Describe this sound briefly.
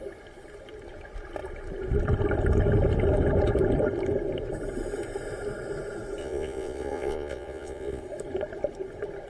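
Scuba diver breathing through a regulator underwater.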